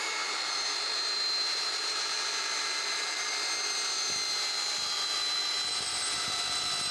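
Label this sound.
chop saw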